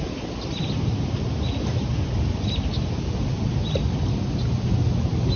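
Outdoor pond-side ambience: a steady low wind rumble on the microphone, with faint short bird chirps every second or so.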